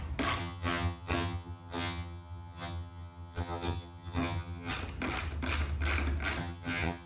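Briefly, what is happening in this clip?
Rapid, irregular clicks and taps of hands and a screwdriver working on a plastic aftermarket cold-air-intake housing and its intake tube clamp, over a steady low hum.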